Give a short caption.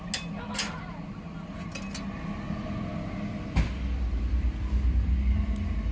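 A car's low running rumble.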